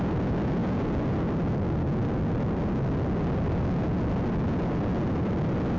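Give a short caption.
Honda NX650 Dominator's 644 cc single-cylinder thumper engine running as the bike is ridden along at speed.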